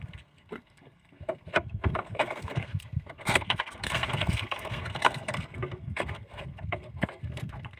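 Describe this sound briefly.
Irregular knocks and clatter over a rushing noise aboard a small fiberglass boat afloat.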